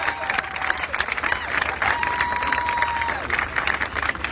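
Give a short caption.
Crowd clapping and cheering.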